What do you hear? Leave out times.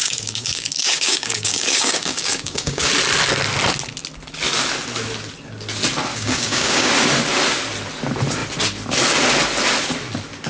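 Foil wrappers of Panini Contenders football card packs crinkling and tearing as the packs are ripped open and the cards pulled out by hand, in irregular bursts.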